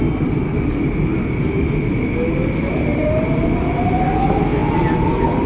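Downtown Line metro train pulling out of a station, heard from inside the car. A steady rumble runs throughout, with a steady high tone in the first part, and from about halfway through a motor whine rises steadily in pitch as the train picks up speed.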